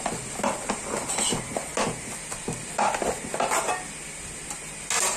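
A flat glass lid pressed by hand onto shredded kadayıf pastry in a glass baking dish: scattered light knocks and clinks of glass on glass, with a sharper knock near the end as the lid is lifted off.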